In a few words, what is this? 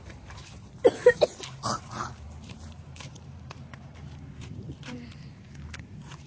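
recycling bin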